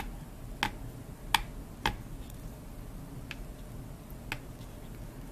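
Small sharp clicks of a diamond painting drill pen picking up special-shaped drills from a plastic tray and pressing them onto the canvas, about six taps at uneven spacing, the loudest about a third of the way in.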